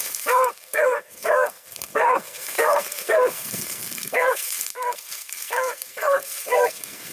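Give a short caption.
A beagle giving tongue on a scent line.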